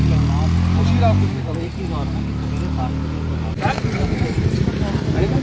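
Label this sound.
vehicle engine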